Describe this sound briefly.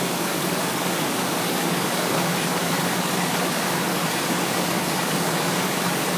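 Gantry-type film slitting machine running: a steady, even rushing noise with a low hum underneath.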